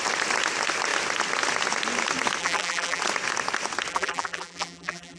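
Audience applauding: dense clapping that thins out and dies away about four and a half seconds in, ending with a few scattered last claps.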